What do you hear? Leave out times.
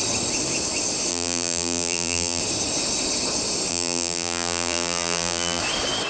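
Night chorus of crickets and other insects.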